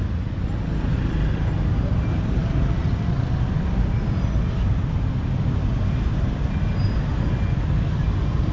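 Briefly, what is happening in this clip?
Steady street traffic noise with a low rumble from passing motorbikes and cars.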